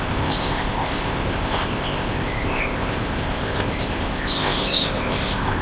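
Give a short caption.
Great spotted woodpecker young calling from the nest cavity.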